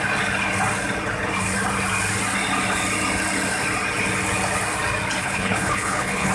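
Hitachi excavator's diesel engine and hydraulics running steadily as its boom and bucket work in the mud.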